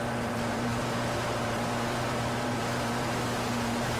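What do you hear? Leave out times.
Motor and propeller of a radio-controlled model aircraft, recorded by the camera on board.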